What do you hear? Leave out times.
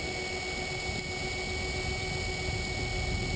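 Align T-Rex 500 electric RC helicopter in flight.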